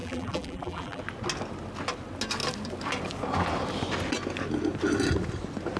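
Scattered light clicks and knocks, as of small objects being handled and set down. The sharpest click comes a little past three and a half seconds in, followed by a short rustle.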